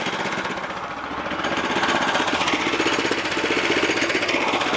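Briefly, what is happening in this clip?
Harbor Freight bandsaw sawmill's small gasoline engine running steadily.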